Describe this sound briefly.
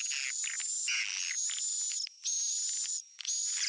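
Recorded swiftlet calling sound (suara panggil walet), the lure track played to draw edible-nest swiftlets to a swiftlet house.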